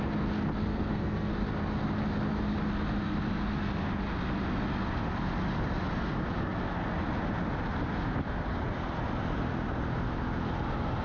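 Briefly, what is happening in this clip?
Keeway Superlight 125 cruiser motorcycle's engine running at road speed, with a steady rush of wind noise on the microphone.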